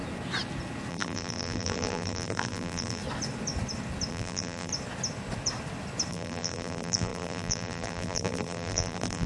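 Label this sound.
horse hooves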